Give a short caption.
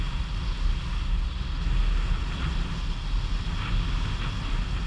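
Motorcycle engine running under way, with wind rushing over the camera microphone.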